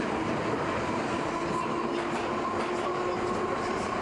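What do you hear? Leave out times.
London Underground Piccadilly line train (1973 Stock) running at speed, heard from inside the carriage: a loud, steady rumble of wheels on rails with a faint motor whine that rises slightly in pitch.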